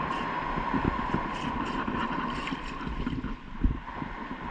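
Wind buffeting an action camera's microphone with sea water lapping around a wading angler, as a steady rushing noise with scattered crackles.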